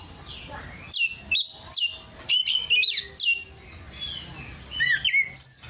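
Oriental magpie-robin singing loudly, in bursts of sharp, quickly falling whistled notes with short pauses between phrases.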